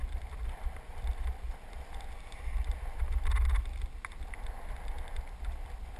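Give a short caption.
Wind buffeting a helmet-mounted camera's microphone during a bicycle ride on a dirt trail, an uneven low rumble. Tyres crunch on the dirt, with scattered knocks and rattles as the bike hits bumps.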